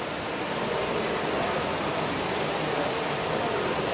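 Steady, even background noise of a large indoor hall, with no distinct sound standing out.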